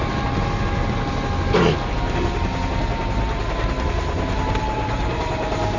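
Helicopter turbine engine and rotor running down after shutdown: a steady whine drifting slowly lower over a constant low rumble. A short knock comes about two seconds in.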